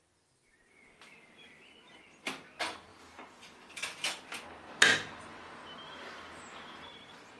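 Kitchen clatter: a handful of sharp knocks and clicks over a low hiss, the loudest about four and a half seconds in, with a quick run of clicks near the end.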